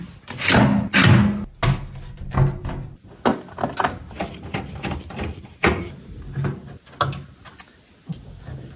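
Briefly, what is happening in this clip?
Hands working on computer parts.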